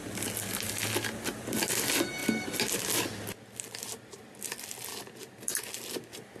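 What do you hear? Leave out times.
Slime being worked by hand in a string of close-up clips. Bead-filled crunchy slime crackles as it is cut. Later comes a run of loud sharp pops and crackles from slime being pressed and squeezed, the loudest part.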